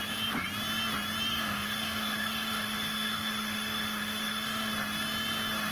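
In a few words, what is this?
blender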